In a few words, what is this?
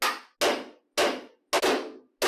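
hammer and punch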